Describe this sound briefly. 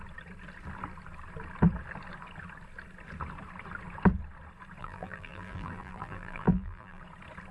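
Kayak paddle strokes.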